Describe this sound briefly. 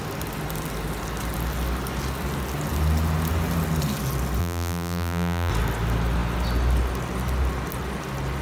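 Chicken breast pieces sizzling and crackling in hot oil in a frying pan, a steady crackle with fine ticks, while spatulas lift pieces out.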